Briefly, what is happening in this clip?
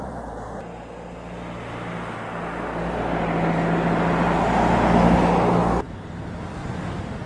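2016 Mercedes-Benz E-Class sedan driving past close by.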